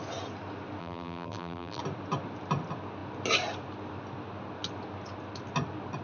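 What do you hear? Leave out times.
A spoon clinking and scraping against a cooking pan as cooked mince is dished out. The clicks are light and scattered.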